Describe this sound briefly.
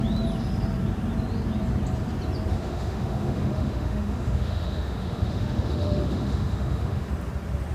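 Outdoor ambience.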